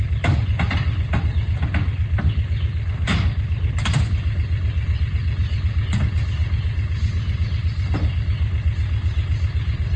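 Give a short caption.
Utility vehicle's engine idling with a steady low rumble. A few sharp knocks sound now and then as old hay is forked into the metal dump cart hitched behind it.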